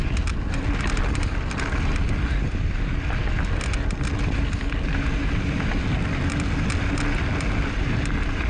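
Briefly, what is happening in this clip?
Mountain bike ridden fast over a rocky dirt trail: wind rushing over the microphone and the tyres rolling on dirt and rock, with frequent short clatters from the bike over bumps. A steady hum runs through most of it.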